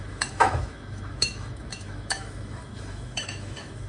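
Kitchenware clinking against a nonstick frying pan as spiralized zucchini noodles are tipped in from a bowl: several short sharp clinks and taps, the loudest about half a second in.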